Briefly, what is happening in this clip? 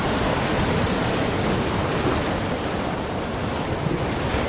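Ocean surf breaking and washing up the beach in a steady rush that swells louder a few times, with wind buffeting the microphone.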